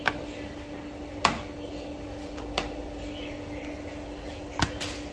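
Steady hum of a cutting press's motor, with about five short sharp clicks and taps as the cutting die and the cut-out plastic sheet are handled.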